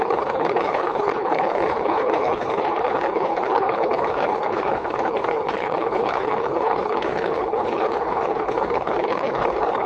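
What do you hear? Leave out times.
A steady, even rushing noise that holds at one level throughout, with no distinct strikes or pitch changes.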